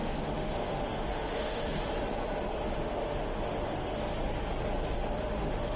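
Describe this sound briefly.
Road noise inside a car cruising on a highway: a steady rumble of engine and tyres with a low drone, the hiss swelling briefly a few times.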